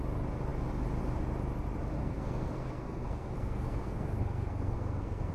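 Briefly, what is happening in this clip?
Royal Enfield motorcycle engine running at a steady cruise on the move, with wind and road noise. The engine note rises and falls slightly now and then.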